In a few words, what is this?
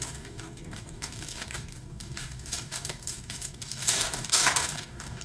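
card pack wrapper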